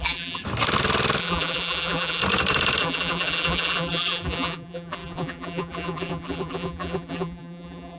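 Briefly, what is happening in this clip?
Electric typewriter typing by itself.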